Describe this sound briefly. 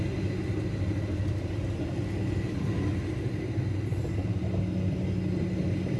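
Passenger coaches of a long-distance train rolling past close by: a steady rumble of steel wheels on rail with scattered sharp clacks.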